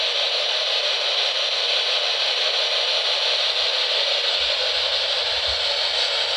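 Spirit box, a radio-sweeping ghost-hunting device, giving out a steady loud hiss of static, with a couple of brief tones near the end.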